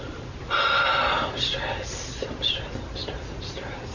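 A woman's short, breathy whisper about a second in, followed by a few faint, small, high squeaks and ticks.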